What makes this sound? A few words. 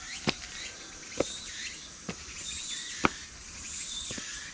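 loom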